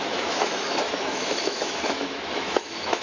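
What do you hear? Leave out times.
Train running over the track: steady rolling noise with wheels clicking over rail joints and points, and several brief high-pitched wheel squeals.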